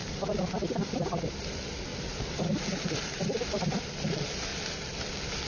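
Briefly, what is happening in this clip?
Diced bottle gourd frying in oil in a nonstick pan, sizzling with a steady hiss as it is stirred with a spatula.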